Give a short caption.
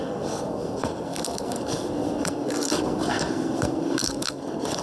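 Point of a D2-steel knife being jabbed and twisted into a frozen, hard wooden board. Irregular sharp cracks and crunches come as the wood fibres split and chips break away, sometimes several in quick succession.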